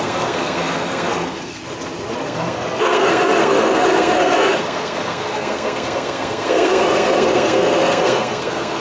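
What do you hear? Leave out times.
Metal lathe running with a steady hum.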